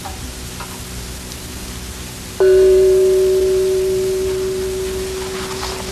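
A meditation bell struck once about two and a half seconds in, ringing a clear tone that slowly fades, closing a period of silent meditation. Before it, quiet room tone with a few faint ticks.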